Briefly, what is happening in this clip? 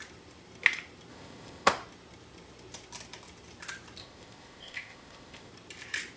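Scattered light clicks and taps of eggs being cracked into a cup of milk and worked in by hand.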